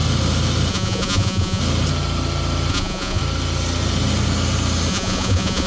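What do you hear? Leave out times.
Belt grinder running with a Damascus steel sword blade pressed against the belt on its contact wheel, grinding in the fuller: a steady hiss of abrasive on steel over the motor's hum.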